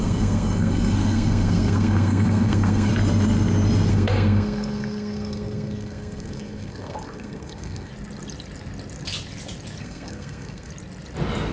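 A low rumbling drone swells and cuts off with a sharp click about four seconds in. A tap then runs into a ceramic sink basin, with a knock and louder splashing from hands in the water near the end.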